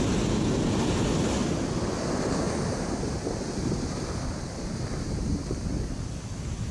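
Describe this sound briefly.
Ocean surf breaking and washing up the beach, mixed with wind buffeting the microphone.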